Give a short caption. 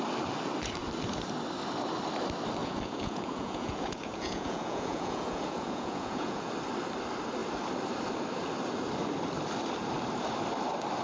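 Whitewater rapids rushing steadily past an inflatable raft.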